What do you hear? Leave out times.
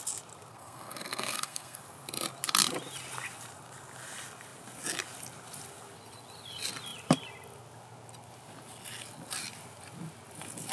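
Fillet knife slicing and scraping through a pike on a plastic cutting board: scattered short scraping and cutting noises.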